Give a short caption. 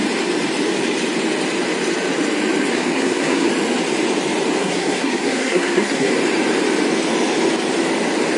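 Passenger coaches of a departing diesel-hauled train rolling past on the rails: a steady wheel-and-track running noise that grows gradually louder as the train gathers speed.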